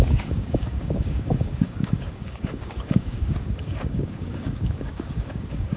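A goat tearing off and chewing leafy weeds: a faint, irregular run of soft crunching clicks, several a second.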